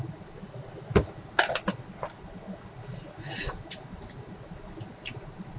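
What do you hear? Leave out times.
Scattered light clicks and taps of small spice containers and their lids being handled while seasoning a pot.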